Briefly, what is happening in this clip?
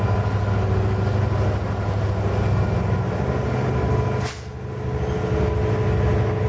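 Freight trains passing close by: a continuous rumble and rattle of railcars rolling over the rails, with the diesel locomotives of a ballast train, a Norfolk Southern SD70ACe and a GE C44-9W, running past in the later part.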